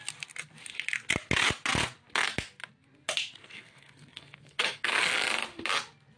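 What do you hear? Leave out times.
Packing tape being pulled off the roll and wrapped around a cardboard box: tearing screeches and crinkling, with sharp taps as hands press the tape down.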